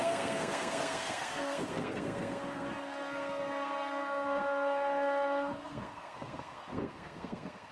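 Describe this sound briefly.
ICF EMU electric local train passing at speed.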